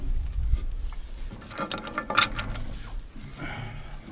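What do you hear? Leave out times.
A long-handled ratchet clicking in three short bursts as it is swung back and forth, turning a rust-bound precombustion chamber out of a Caterpillar D2 diesel cylinder head.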